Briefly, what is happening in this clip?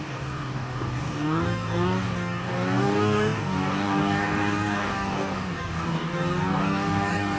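Snowmobile engine running along a trail, its pitch climbing and dropping again and again with the throttle.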